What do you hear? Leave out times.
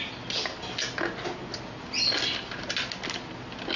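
Irregular light metallic clicks, scrapes and rattles of 10 mm bolts and nuts being undone by hand with a socket and pliers, freeing an air suspension pump from its mounting.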